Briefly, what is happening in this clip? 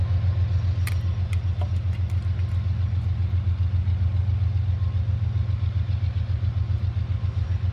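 Double-stack intermodal freight train rolling past: a steady low rumble from the well cars' wheels on the rails, with two sharp clicks along the way.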